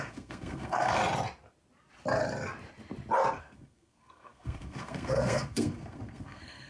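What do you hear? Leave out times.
Two dogs play-fighting, growling in several rough bursts as they wrestle. The growling sounds mean but is play.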